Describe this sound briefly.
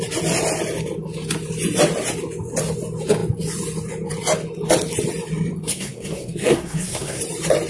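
Coloured cardstock and paper panels of a handmade gift box being handled and unfolded: irregular rustling and scraping with sharp little clicks and snaps.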